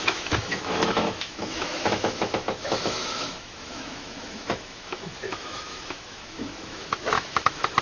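Irregular light clicks, knocks and rustles in a small room, with a brief hiss about two and a half seconds in and a quick run of clicks near the end.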